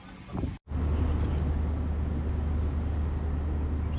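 An engine running steadily with a low drone, cutting in suddenly about a second in after a brief dropout in the sound.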